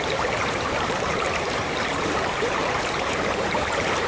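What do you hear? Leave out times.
Shallow river water running over stones: a steady, even rushing babble.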